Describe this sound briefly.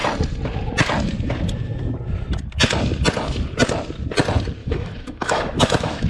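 Rifle fire from several shooters.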